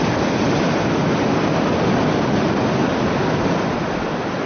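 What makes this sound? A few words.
ocean waves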